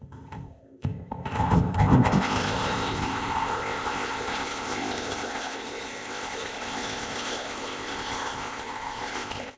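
Reciprocating saw cutting through the metal tabs of a licence-plate bracket held in a vise. It starts just over a second in, runs steadily for about eight seconds and stops suddenly.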